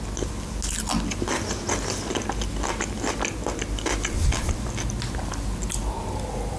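Close-miked chewing of crunchy fresh vegetable salad (cucumber, tomato, red onion), with many sharp wet crunches in the first few seconds. It then goes quieter as she sips from a glass near the end.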